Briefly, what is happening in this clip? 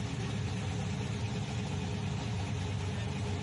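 Old Chevrolet Caprice donk's V8 engine idling steadily.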